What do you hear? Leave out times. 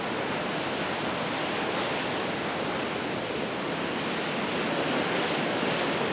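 A steady rushing outdoor noise with no pitch to it.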